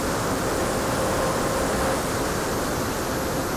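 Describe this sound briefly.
Loud steady rush of wind over an RC model plane's onboard camera in flight, with the faint whine of its electric motor and propeller underneath.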